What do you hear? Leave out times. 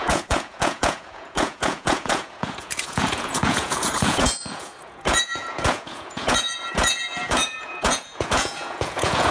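Rapid pistol fire: strings of shots in quick succession, broken by short pauses.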